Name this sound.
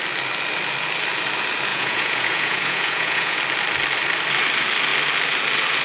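disc sander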